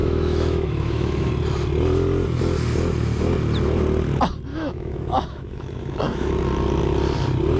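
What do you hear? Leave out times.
Small pit bike engine running under throttle as it is ridden, its pitch rising and falling, with wind noise on the camera microphone.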